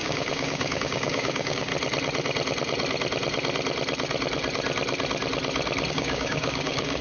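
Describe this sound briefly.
Small flame-eater (flame-licker vacuum) model engine running steadily on a pure hydrogen flame, a rapid, even mechanical clatter.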